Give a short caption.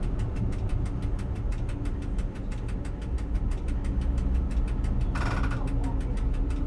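Tram running along street track, heard from the driver's cab: a steady low rumble with a rapid, even ticking throughout.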